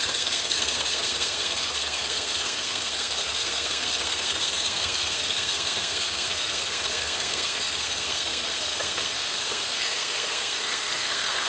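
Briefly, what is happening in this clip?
A 12-inch Atlas lathe running while a CCMT carbide insert faces off a crank web casting held in the three-jaw chuck: a steady hiss of the cut over the machine's running, with a thin, steady high whine.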